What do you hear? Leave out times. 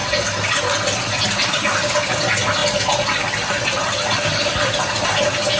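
Broccoli and potato curry cooking in a pan with a little water, a steady sizzle and bubble with fine crackles throughout.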